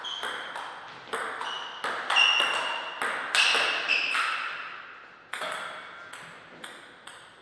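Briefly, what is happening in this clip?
Table tennis ball being hit back and forth between rubber paddles and bouncing on the table during two rallies. Each hit is a sharp click that rings out briefly in the hall.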